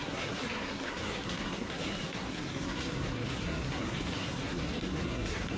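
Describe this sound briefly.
Heavy rain falling steadily.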